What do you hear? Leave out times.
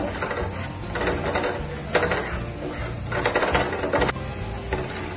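Black slotted spatula stirring chopped garlic in butter in a nonstick frying pan.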